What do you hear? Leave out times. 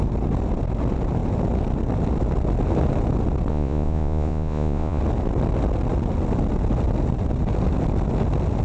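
Steady low rumble of wind buffeting the microphone, mixed with engine and road noise from a motorcycle cruising at highway speed.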